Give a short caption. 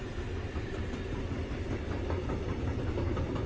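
Freight train of tarpaulin-covered wagons passing close by: a steady rumble of wheels on the rails with quick, regular clatter as the wheelsets cross rail joints.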